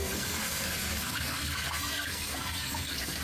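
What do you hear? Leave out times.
Water splashing in a stainless-steel kitchen sink as rice is washed by hand in a pot and the cloudy rinse water is poured off.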